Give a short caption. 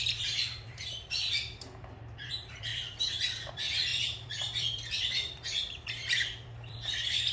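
Lovebirds chattering: a rapid, almost unbroken stream of shrill chirps and squawks, with only brief pauses.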